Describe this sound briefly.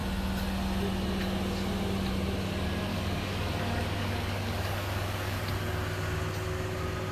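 Heavy diesel truck engine running steadily, heard from inside the cab while driving on a dirt haul road, with road and tyre noise.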